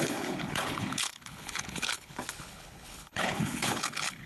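Shotgun shots at flying doves: several sharp reports at irregular intervals, spread through the few seconds.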